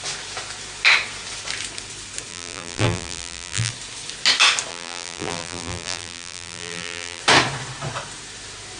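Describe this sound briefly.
Kitchen handling sounds.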